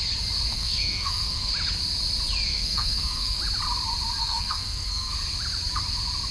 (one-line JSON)
{"title": "十六份產業道路, Hengshan Township - Morning in the mountains", "date": "2017-09-12 07:46:00", "description": "birds sound, Morning in the mountains, Insects sound, Cicadas sound, Binaural recordings, Sony PCM D100+ Soundman OKM II", "latitude": "24.75", "longitude": "121.16", "altitude": "227", "timezone": "Asia/Taipei"}